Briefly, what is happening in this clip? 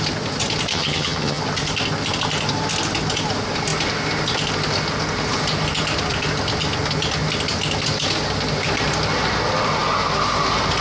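Computer keyboard typing, quick irregular key clicks, over a steady hiss of rain on the skylight.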